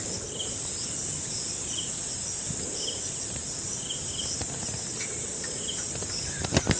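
Steady, high-pitched drone of crickets or similar insects, with a few short chirps about a second apart, cutting off abruptly near the end.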